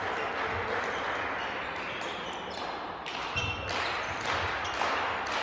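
Spectators in a sports hall: a steady wash of crowd noise, giving way about halfway to sharp rhythmic beats about twice a second as fans beat time.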